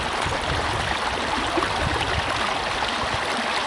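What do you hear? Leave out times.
Shallow moorland stream running steadily over stones, with gusts of wind buffeting the microphone.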